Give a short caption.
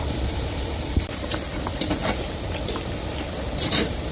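Dumplings being stirred in a steel pan of boiling water with a wire spider skimmer.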